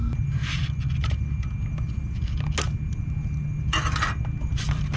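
Long spoon scraping and rustling inside a freeze-dried meal pouch, in several short scrapes with a sharp click in between, over a steady low rumble.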